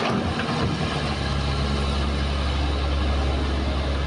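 Kobelco hydraulic excavator's diesel engine working hard as the machine lifts a full bucket of soil: a heavy, steady low drone that settles in about a second in, after a short burst of noise at the very start.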